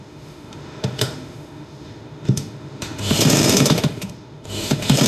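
Domestic sewing machine driven by an add-on electric motor, stitching in two short runs of about a second each, going back over the end of the seam to lock it; a couple of light clicks come before the first run.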